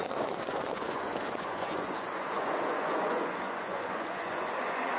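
Jet engine roar from a formation of four military jets passing overhead: a steady, even rumble that neither rises nor falls.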